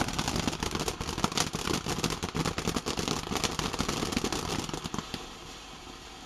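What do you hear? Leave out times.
Ground fountain firework spraying sparks.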